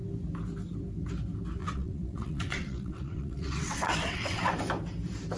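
A hand brushing across the paper page of a hardcover picture book: a soft rustle about four seconds in, over a faint steady low hum and a few faint clicks.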